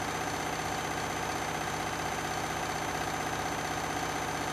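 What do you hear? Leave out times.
Candy Grand'O Vita front-loading washing machine running its drain-and-spin programme: a steady motor hum and whine holding several tones at one unchanging pitch.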